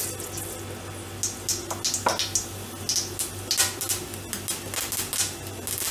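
Mustard seeds dropped into hot cooking oil in a kadai: a brief soft hiss as they go in, then sharp crackling pops that come faster and closer together as the seeds start to splutter, the sign that the oil is hot enough for tempering.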